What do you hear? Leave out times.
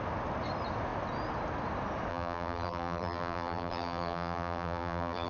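Many gulls calling in short high cries, scattered through a steady din of city traffic.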